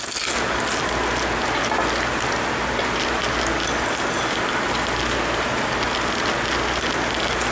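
Steady low hiss with a few soft light ticks in the first half, as chopped green onion is sprinkled by hand onto a platter of roasted cauliflower.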